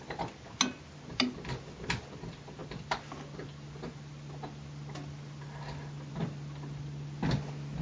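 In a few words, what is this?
spoon on pan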